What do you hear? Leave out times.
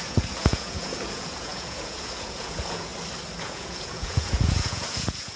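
A swimmer sprinting in an indoor pool: water splashing from the push-off and kicking strokes.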